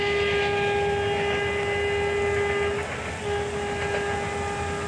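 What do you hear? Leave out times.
A meter-gauge train's horn sounds over the train's running noise.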